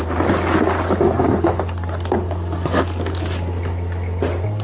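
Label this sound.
packing paper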